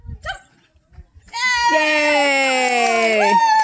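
A dog giving a loud, long, drawn-out howling whine that falls slowly in pitch, about two seconds long, then starting a second one just before the end: excited greeting vocalizing as it jumps up on its owner.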